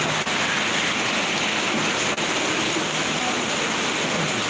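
Heavy rain pouring down steadily, a loud, even wash of falling water.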